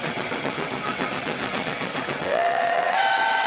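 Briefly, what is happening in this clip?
New Zealand Railways J-class steam locomotive working hard, its exhaust beating rapidly and steadily.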